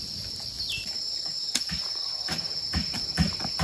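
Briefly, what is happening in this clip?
Steady high-pitched drone of insects, with irregular thuds of a hoe chopping into soil.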